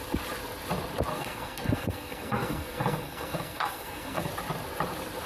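A metal spatula scraping and knocking against a cast-iron skillet in irregular strokes as cream cheese is stirred into hot cooked sausage.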